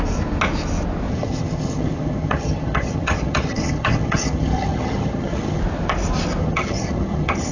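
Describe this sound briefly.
Chalk writing on a chalkboard: irregular sharp taps and short scratchy strokes as an equation is written out, over a faint steady hiss.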